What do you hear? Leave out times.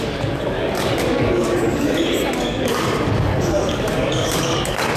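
Badminton doubles rally on a wooden gym court.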